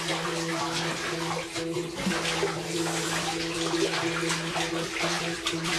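Bath water being sloshed and splashed by hand, played as an instrument, over a steady low drone of held tones that breaks off briefly near the end.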